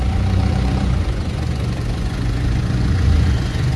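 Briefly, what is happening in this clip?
Bus engines idling with a steady low rumble.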